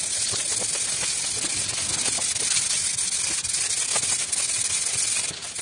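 Aerosol spray-paint can spraying in one long steady hiss that cuts off suddenly near the end.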